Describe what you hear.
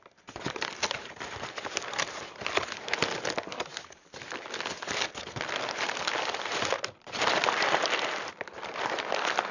Sound effects > Objects / House appliances
A recording of paper packaging being handled, squashed and squeezed. Recorded using Zoom F3. Rode NTG4. Dual Mono.
handling, packaging, paper, rustling, scrunched, squeezed